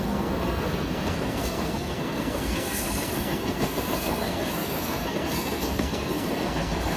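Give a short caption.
Freight cars of a passing freight train, tank cars among them, rolling by at speed: a steady rumble of steel wheels on rail with repeated clicks over rail joints and thin high-pitched wheel squeal.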